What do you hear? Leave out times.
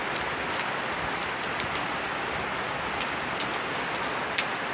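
Steady rain falling, a constant hiss with fine patter.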